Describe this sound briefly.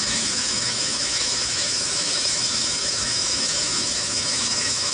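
Kitchen sink tap running in a steady stream of water.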